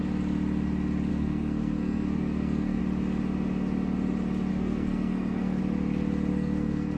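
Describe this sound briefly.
Steady, loud hum of motor-driven sewage treatment plant machinery running.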